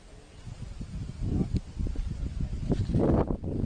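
Low rumble of wind buffeting the microphone, with indistinct voices about three seconds in.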